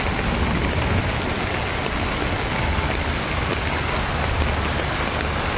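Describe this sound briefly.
Steady rain falling on a pond's surface: a constant hiss dotted with faint drop ticks, over a low steady rumble.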